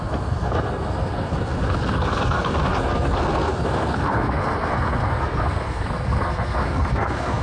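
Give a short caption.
Wind rushing over the phone's microphone on top of the rumble of a vehicle moving at speed along the road.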